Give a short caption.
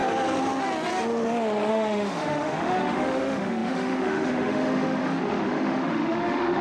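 A pack of Lightning Sprint cars, small winged sprint cars, racing on a dirt oval. Several engines run at high revs together, their pitch rising and falling again and again as the cars power down the straights and ease off for the turns.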